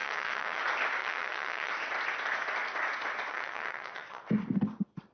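Audience applauding, the clapping fading out about four and a half seconds in; a few short, loud bumps follow near the end.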